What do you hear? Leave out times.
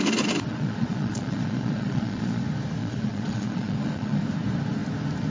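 A tomato rubbed on a metal box grater.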